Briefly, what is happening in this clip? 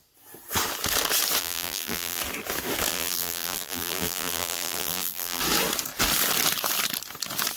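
Plastic mailer envelopes and the cardboard box crinkling and rustling as a hand digs through the packages inside.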